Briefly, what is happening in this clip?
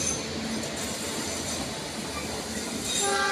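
Diesel-hauled passenger train passing close by, its wheels running over the rails in a steady rumble.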